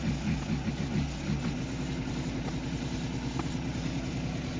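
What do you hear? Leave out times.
Pressure washer running: a steady drone from its motor and pump that pulses rapidly and evenly, with the hiss of the water jet spraying over a bare cast-iron Cummins 6BT engine block.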